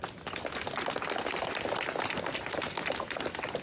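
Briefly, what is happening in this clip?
Scattered hand clapping from a small outdoor crowd.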